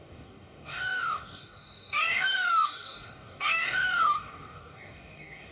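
Peacock giving three loud calls about a second and a half apart, each a short cry that rises then falls in pitch.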